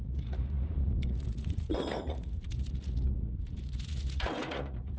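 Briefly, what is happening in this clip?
Heavy steel tie-down chain clinking and clanking against steel as it is handled and hooked onto a bulldozer.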